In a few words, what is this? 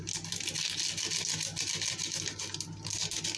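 paper packet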